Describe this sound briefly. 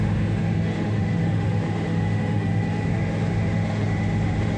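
Helicopter in flight heard from inside the cabin: a steady, loud drone of engine and rotor, with steady high-pitched whines over it.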